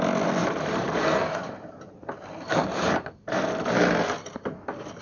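Brother KH-891 punchcard knitting machine's main carriage sliding across the needle bed, knitting rows: a rasping whirr with a faint steady hum, one long pass of almost two seconds, then several shorter runs with brief breaks between them.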